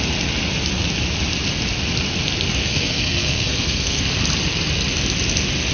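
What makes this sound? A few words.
wind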